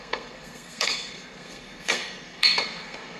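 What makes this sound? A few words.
clicks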